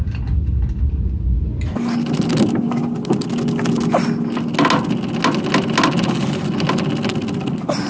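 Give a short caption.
Hand socket ratchet clicking as bolts are turned down, a run of quick clicks with a few sharper metal clinks, over a low steady hum.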